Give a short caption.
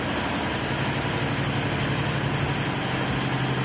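Tugboat's marine diesel engines running steadily under way, a loud even drone with a strong low hum, heard inside the engine room.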